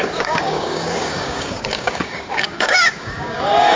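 Skateboard urethane wheels rolling on a concrete skatepark surface, with sharp clacks of the board on the concrete about two seconds and three seconds in. Onlookers' voices call out at the start and again around three seconds in.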